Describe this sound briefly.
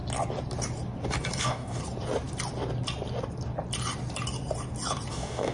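Close-miked crunching and chewing of refrozen powdery snow ice, with irregular crisp crunches and crackles throughout.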